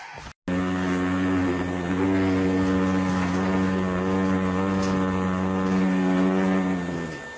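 A steady, low, pitched hum starts about a second in, holds for about six seconds and fades out near the end.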